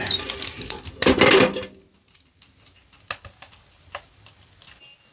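A cast-iron Dutch oven being dragged out of a wood stove's firebox: metal scraping and clunking for about two seconds, loudest near the end. Then near silence with a few faint clicks.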